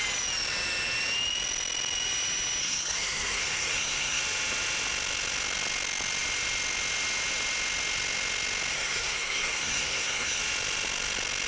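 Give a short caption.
Electric RC helicopter's motor and drivetrain whining steadily in flight, heard from on board, with the pitch dipping briefly a few times.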